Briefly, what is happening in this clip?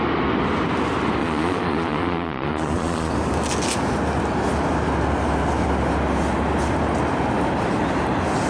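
Niagara Falls rushing: a steady, dense wash of falling water.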